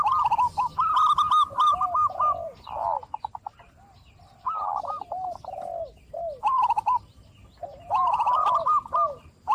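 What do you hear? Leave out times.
Local zebra doves (perkutut lokal) cooing: repeated coo phrases made of quick, wavering notes, one after another through the whole stretch, with phrases at different pitches overlapping as more than one bird calls.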